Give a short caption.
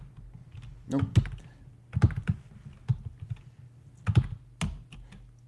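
Computer keyboard keys clicking in short, irregular bursts of typing, over a steady low hum.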